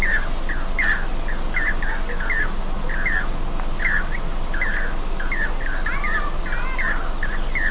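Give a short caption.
Jacobin cuckoos (pied crested cuckoos) calling to one another from a wire.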